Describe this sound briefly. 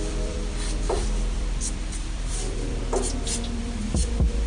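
Black marker scratching on paper in short, quick strokes, sketching fur lines, faint and irregular, over a faint steady low hum.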